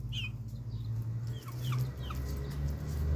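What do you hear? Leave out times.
Domestic hens feeding, with short clucks, chirps and pecking clicks scattered throughout, over a steady low hum.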